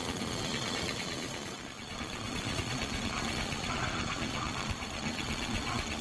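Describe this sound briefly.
Cushman Cub 3 HP single-cylinder engine running steadily at a fast, even beat, belt-driving a 1940s CMC Wonder concrete mixer.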